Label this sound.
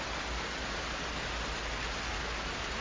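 rain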